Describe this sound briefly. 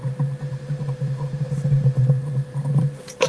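Work-bench handling noises from taking the graphics card apart.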